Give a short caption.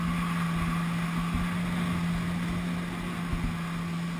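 Jet ski engine running at speed.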